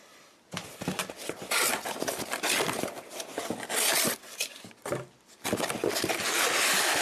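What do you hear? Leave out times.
Packing tape being peeled and ripped off a cardboard box in several loud, harsh pulls.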